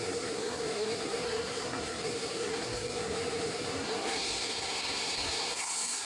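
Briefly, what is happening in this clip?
Radial arm saw motor and blade running steadily with a steady hum, dust collection drawing through the hood.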